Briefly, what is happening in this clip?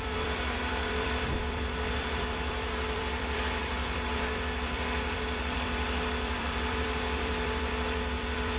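State Railway of Thailand CSR SDA3 diesel-electric locomotive, its engine running steadily with a low rumble and a steady whine.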